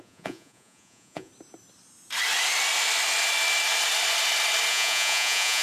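A few clicks as a plug is pushed into a power strip. About two seconds in, an old corded jigsaw is switched on and runs free, loud and steady with a high whine, powered from a 2,000-watt inverter running off a solar battery bank.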